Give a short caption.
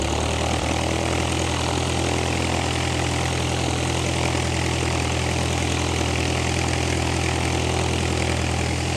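Piper Cherokee light aircraft's piston engine idling steadily on the ground, its propeller turning.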